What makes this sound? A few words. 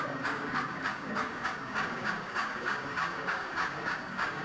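model locomotive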